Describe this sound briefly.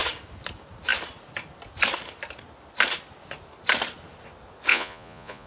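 Ferrocerium rod struck with the spine of a Habilis bush tool.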